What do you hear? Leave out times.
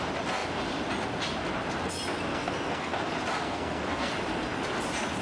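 Freight train of mineral hopper wagons rolling across a steel truss bridge: a loud, continuous clatter and rumble of wheels on rail, with a high wheel squeal breaking through now and then.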